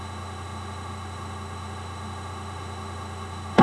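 Steady low electrical mains hum. Near the end comes one sharp knock as the plastic oil bottle is set down by the frying pan.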